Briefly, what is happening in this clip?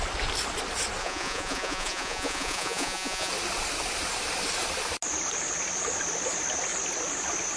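Steady rush of running water from a stream over rocks.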